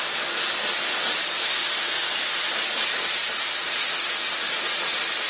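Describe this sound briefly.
Titanium Plasma 45 plasma cutter cutting through steel plate: a loud, steady hiss of the plasma arc and its compressed air.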